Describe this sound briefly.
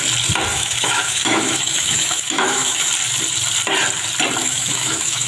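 String beans, garlic and chili sizzling in hot oil in a metal frying pan.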